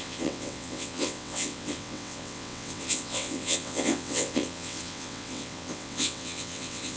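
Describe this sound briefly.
Cotton bud scrubbing and scraping against the inside of a Kodak Retina IIIS's metal top cover.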